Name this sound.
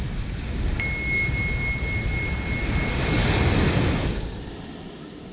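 bell chime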